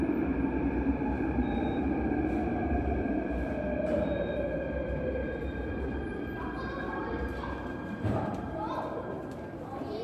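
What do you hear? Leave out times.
Seoul Metro Line 2 electric subway train (5th-batch trainset 246) pulling into the station.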